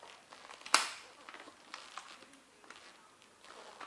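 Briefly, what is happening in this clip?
Heavy leather boots stomping and grinding down on a toy Corvette, crushing it: a long run of irregular sharp crunches and knocks, often several close together.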